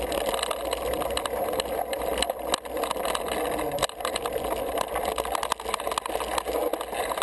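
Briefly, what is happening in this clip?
Single-speed 29er mountain bike ridden over a rough dirt singletrack: a continuous rumble and rattle of tyres and frame over the ground, with frequent small knocks and a low wind buffeting.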